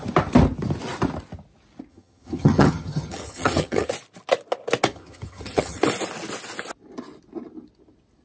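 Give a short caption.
A new toaster's cardboard box and plastic wrapping being torn open and handled.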